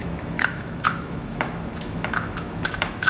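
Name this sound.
power plug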